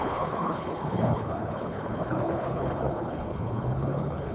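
Insects chirping in a steady, pulsing chorus, over the low hum and rumble of a Tobu 8000-series electric train rolling slowly past.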